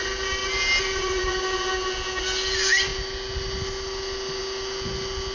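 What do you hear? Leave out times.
Corded high-speed rotary tool with a thin drill bit, drilling small shear-pin holes through a fiberglass rocket body tube. Its steady high whine carries on throughout.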